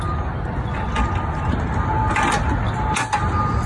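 Two sharp knocks a little under a second apart, footsteps coming down the metal steps of a toy hauler's rear ramp door, over a steady low outdoor rumble.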